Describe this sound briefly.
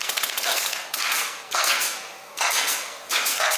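Pneumatic upholstery staple gun firing in rapid runs of shots into a wooden sofa frame.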